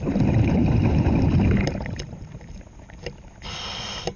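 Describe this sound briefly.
A scuba diver breathing through a regulator underwater.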